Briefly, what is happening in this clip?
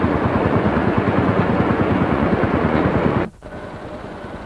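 A vehicle engine running loudly with a rapid, even pulse.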